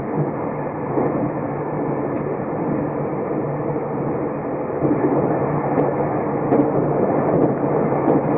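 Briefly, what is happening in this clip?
Steady running noise inside the cabin of a Super Kamui electric limited express train at speed.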